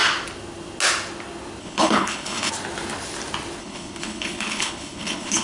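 Makeup containers and tools being handled and set down on a hard surface: a few sharp clicks and knocks in the first half, the loudest near the start, then lighter clicks and taps.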